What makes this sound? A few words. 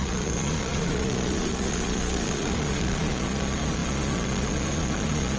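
sawmill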